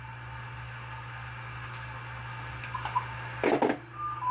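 Low steady hum with faint handling noise as objects are moved about, a brief knock and rustle about three and a half seconds in, then two short beep-like tones, the second slightly lower.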